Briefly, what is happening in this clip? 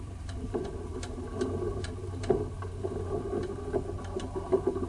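Sewer inspection camera's push cable being pulled back through a drain line: irregular clicks and knocks over a steady low hum.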